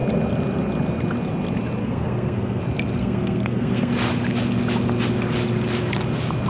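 Small waves lapping at the shoreline under a steady outdoor hush, with a scatter of light clicks and rustles starting about three and a half seconds in.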